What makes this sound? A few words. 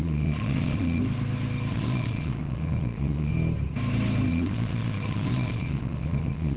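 diesel engine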